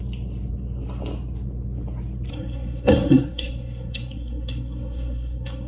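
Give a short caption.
A person chewing food, with a steady patter of small wet mouth clicks.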